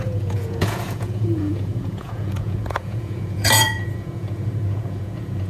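A single sharp clink with a brief ringing tail about three and a half seconds in, over a low steady hum.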